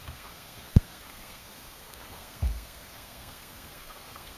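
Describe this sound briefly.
Light rain ticking on a kayak's deck and the lake, scattered single drops over a faint hiss, with a few dull knocks.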